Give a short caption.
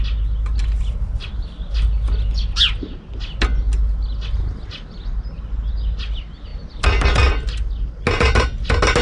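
Great spotted woodpecker pecking at a bird feeder in bursts of rapid hard taps, several times, with short high bird chirps in between.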